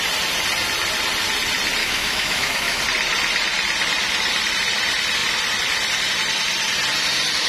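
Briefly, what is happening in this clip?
Band sawmill running, its blade cutting lengthwise through a large block of timber: a steady, even saw noise with no breaks.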